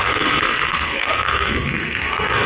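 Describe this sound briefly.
Rain falling steadily: a constant hiss with scattered sharp ticks of drops striking.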